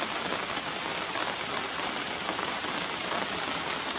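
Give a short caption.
Steady rain falling on standing water and wet surfaces, an even, unbroken hiss.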